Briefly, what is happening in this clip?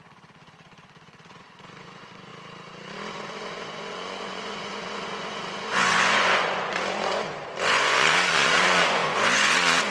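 Honda CRF four-stroke motocross bike pulling away from a practice start.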